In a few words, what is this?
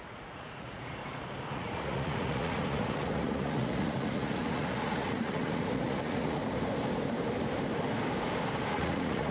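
train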